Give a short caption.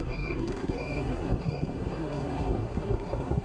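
2001 Suzuki TS 125 ER's two-stroke single with an FRC aftermarket exhaust, running under way.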